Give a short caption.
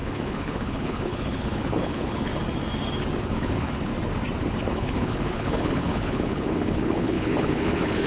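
Onboard noise of a vehicle driving along a road: a steady low rumble of engine, tyres and wind.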